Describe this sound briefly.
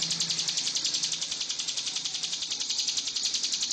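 Bar-winged prinia (ciblek) singing a high, very rapid buzzing trill almost without pause.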